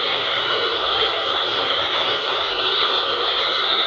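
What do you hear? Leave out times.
Handheld scanner receiving 29.800 MHz FM, giving a steady rushing hiss of radio static with no voice.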